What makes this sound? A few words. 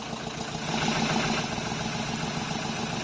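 diesel engine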